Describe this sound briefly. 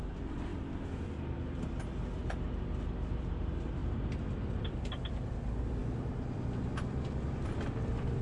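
Renault T 460 truck's 11-litre six-cylinder diesel engine running as the truck drives.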